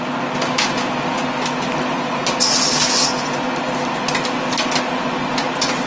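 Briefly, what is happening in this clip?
Popcorn kernels popping in a commercial popcorn machine's kettle: sharp single pops at irregular intervals over the machine's steady hum.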